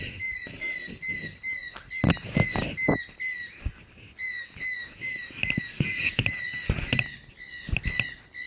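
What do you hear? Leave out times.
An ocelot's face, nose and whiskers knocking and rubbing against a small camera's housing, giving sharp irregular knocks and rubbing.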